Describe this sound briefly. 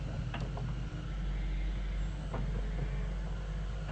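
Hydraulic excavator diesel engines running steadily, with occasional short clanks.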